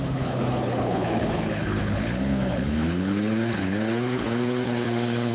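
Big-turbo side-by-side UTV engine running as the machine drives slowly past. Its pitch dips and rises again three times as the throttle is worked, then falls away with a drop in loudness at the very end.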